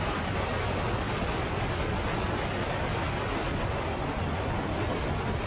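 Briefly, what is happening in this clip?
Honda Africa Twin twin-cylinder motorcycle cruising at a steady speed on a gravel road: a low engine hum under a constant rush of wind on the camera microphone.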